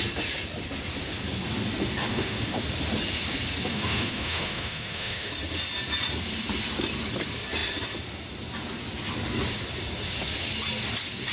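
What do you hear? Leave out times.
Freight train tank cars rolling past at close range: a steady high-pitched squeal from the steel wheels over a low rumble of wheels on rail, going on without a break.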